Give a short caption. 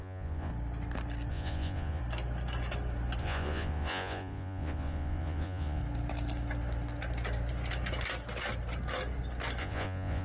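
Mini excavator's diesel engine running steadily under load as its bucket digs around and pries at an acacia tree stump, with clusters of sharp cracks and snaps from roots breaking and the bucket working in the soil. A steady hum comes and goes over the drone a few times.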